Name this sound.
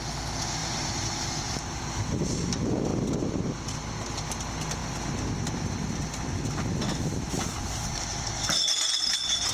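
garbage truck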